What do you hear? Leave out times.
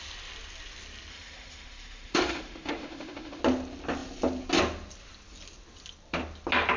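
Water poured into a pan of hot oil with frying tomato, onion and spices sizzles.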